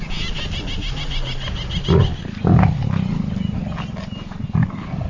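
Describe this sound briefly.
Lions growling low and continuously while feeding on a Cape buffalo.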